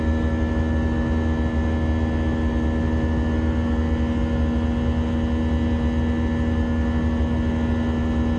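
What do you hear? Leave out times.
Airbus A319 jet engines running steadily, heard from inside the cabin: a heavy low rumble with several steady tones that do not change.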